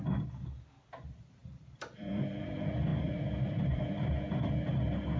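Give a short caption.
Miele Novotronic W832 front-loading washing machine in its wash cycle: the drum motor runs with a steady hum and whine while laundry and soapy water tumble and slosh in the drum.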